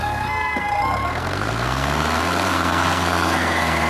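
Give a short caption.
Mahindra Arjun 605 tractor's four-cylinder diesel engine working hard as the tractor rears up on its rear wheels. The engine dips in pitch.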